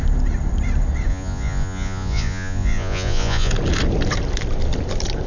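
A bird gives a quick series of short calls, about three a second, during the first two and a half seconds. After that comes a run of sharp clicks and handling noise as the screw cap is twisted on a small glass bottle.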